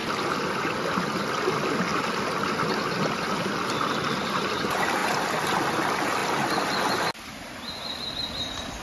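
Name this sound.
stream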